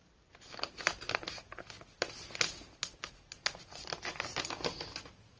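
Plastic snack pouch crinkling as it is handled and folded, a quick run of crackles from about half a second in until near the end.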